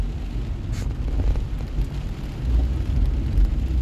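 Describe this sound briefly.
Inside a moving car in heavy rain: a steady low rumble of engine and tyres on the wet road, with the hiss of rain on the car.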